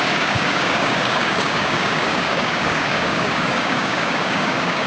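Small forest stream running with a steady rush of water.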